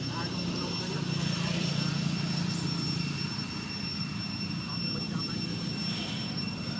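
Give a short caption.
Outdoor background ambience: a steady low rumble with two thin, steady high-pitched tones over it and faint indistinct voices.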